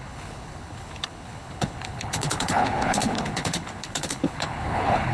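A quick, irregular run of faint, light clicks, like metal parts or a hand tool working on a milling machine's head while it is adjusted for tram.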